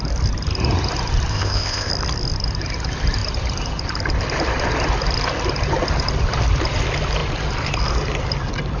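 Water lapping and gurgling, with wind rumbling on the microphone. A faint steady high whine sits over it and fades near the end.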